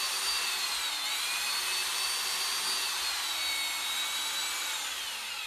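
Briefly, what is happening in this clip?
Electric drill with a paddle mixer stirring wet shredded paper and cardboard into briquette pulp in a plastic bucket: a steady motor whine whose pitch dips and rises repeatedly.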